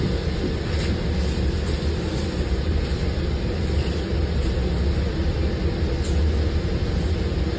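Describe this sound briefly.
Steady low rumble inside an Amtrak passenger car as the train pulls away from a station platform and gathers speed, with a couple of faint ticks.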